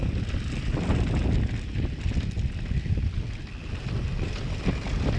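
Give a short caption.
Wind buffeting the microphone of a mountain biker's point-of-view camera on a fast descent, with tyres rolling over a dirt trail and repeated knocks and rattles from the bike over bumps.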